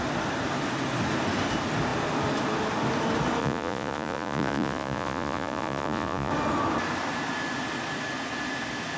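71-630 tram car running along the track, heard from inside the cab: a steady rumble of wheels and running gear, with a faint whine slowly rising in pitch in the middle as the car pulls under traction power.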